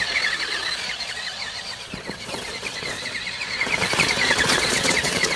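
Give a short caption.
Small RC truck driving over grass and gravel.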